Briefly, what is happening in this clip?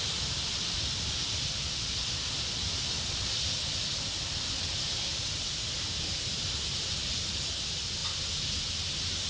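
LPG gas burners of a tractor-towed PTR 3800 flame weeder, burning with a loud, steady hiss over the low rumble of the tractor engine.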